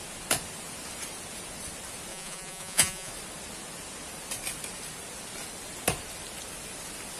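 A hand digging tool striking gravelly sand and stones: three sharp hits a few seconds apart, with a couple of fainter knocks between them, over a steady hiss.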